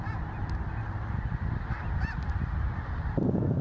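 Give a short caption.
A flock of geese honking at a distance, many short overlapping calls, over a low wind rumble on the microphone.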